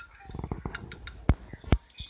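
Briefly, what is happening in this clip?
A handful of sharp knocks and clinks from cups and a utensil being handled on a table, with short scraping in between.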